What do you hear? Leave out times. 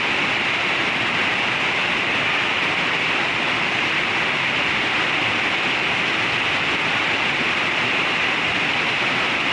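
River rapids: a steady rush of white water pouring between boulders.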